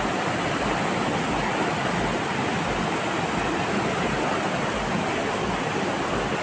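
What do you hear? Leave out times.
Steady rushing of a muddy mountain river running fast in rapids over boulders.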